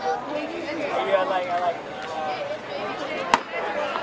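Chatter of spectators near the backstop, with one sharp pop about three and a half seconds in as the pitch reaches the plate: the baseball smacking into the catcher's mitt.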